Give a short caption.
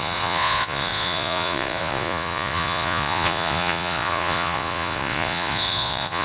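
Indoor volleyball play echoing in a large gym: sharp ball hits and short high squeaks, with players and spectators calling out throughout.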